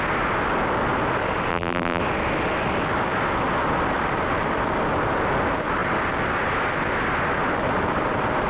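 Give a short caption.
Steady rush of wind and the hum of an RC plane's electric motor and propeller (Turnigy 3536 1000 kV brushless outrunner), heard through a camera mounted on the plane in flight.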